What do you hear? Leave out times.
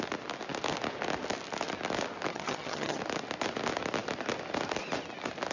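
Fireworks and firecrackers going off nonstop: a dense, unbroken rattle of overlapping cracks and bangs.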